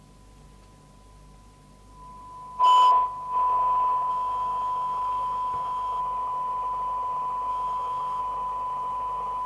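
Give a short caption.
Rotel RVC240 FM CB receiver reproducing a steady 1 kHz test tone from a weak signal-generator signal.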